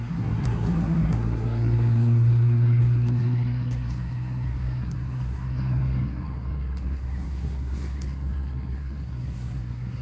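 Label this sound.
engine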